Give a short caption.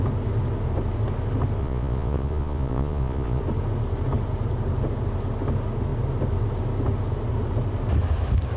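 Steady low rumble of typhoon wind buffeting the microphone, mixed with the rush of floodwater.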